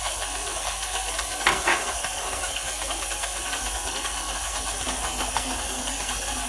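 KitchenAid Classic stand mixer's motor running steadily as its beater works creamed cake batter in the steel bowl, with a couple of brief light clicks about one and a half seconds in.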